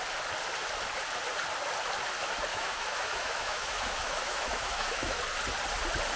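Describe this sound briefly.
Water flowing steadily along a levada, a narrow stone irrigation channel, heard as an even, unbroken hiss.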